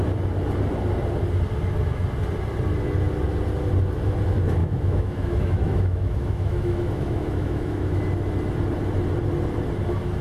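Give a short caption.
Steady running noise of an Amtrak passenger train heard from inside the car: a low rumble of wheels on rails with a steady low hum.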